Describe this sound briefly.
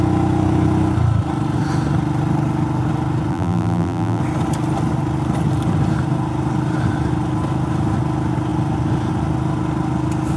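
Royal Enfield Himalayan's single-cylinder engine running steadily as the sidecar outfit rides along a rough gravel road, with tyre noise underneath.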